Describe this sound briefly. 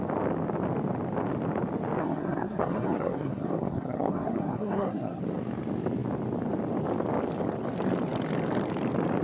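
Wind blowing across the microphone: a steady rushing noise with frequent short buffets from gusts.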